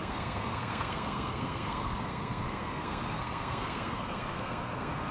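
Wind buffeting the microphone: a steady rushing noise with an unsettled low rumble underneath.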